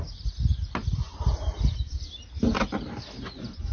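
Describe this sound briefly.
Hands refitting a car boot's carpet side lining under the rubber tailgate seal: scattered soft taps, rubs and clicks of the trim being pressed into place, over a low rumble.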